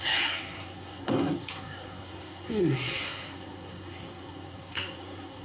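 A person sighs with a falling, pitched "mmm" while eating, after a short breath. A sharp knock about a second in is the loudest sound, followed by a few small clicks.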